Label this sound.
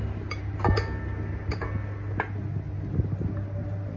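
bowl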